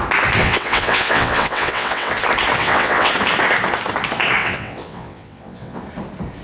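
Audience applauding at the end of a scene, the clapping fading away about four seconds in.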